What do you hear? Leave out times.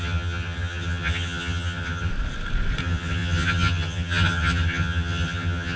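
Mountain bike ridden at speed down a dirt trail: wind buffeting the microphone over steady tyre noise, with frequent knocks and rattles of the bike over bumps.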